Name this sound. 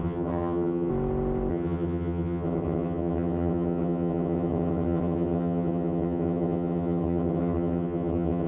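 motor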